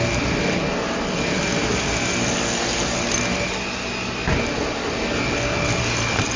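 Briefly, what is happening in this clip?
Vacuum cleaner running with a steady high whine.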